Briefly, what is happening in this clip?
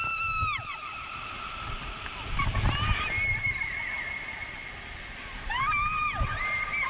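Riders screaming on a water slide, in long held high-pitched cries.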